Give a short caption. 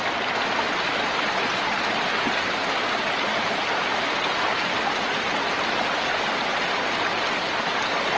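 Small forest creek running over mossy rocks: a steady, unbroken trickle and splash of water.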